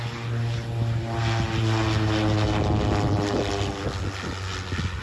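Propeller aircraft passing by: a steady engine drone that swells to its loudest about two and a half seconds in, dropping slightly in pitch as it goes past, then fades.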